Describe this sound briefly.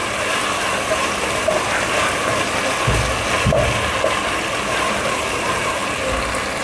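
Sliced onions with ginger-garlic paste and whole spices sizzling in hot oil in a non-stick pan while being stirred and fried down (koshano), with a few knocks of the stirring utensil against the pan.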